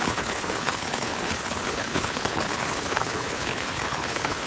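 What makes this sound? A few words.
rain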